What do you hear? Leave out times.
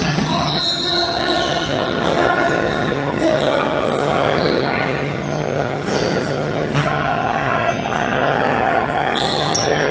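Live basketball game sound in a large gymnasium: a basketball bouncing on the wooden court among players' indistinct shouts and calls, all echoing in the hall.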